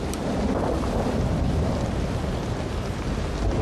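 Storm ambience: a steady low rumble of thunder under the hiss of rain.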